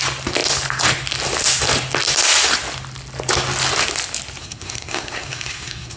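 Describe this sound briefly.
Hands squeezing and pressing slime, giving a run of short, sharp crackles and sticky pops at irregular intervals.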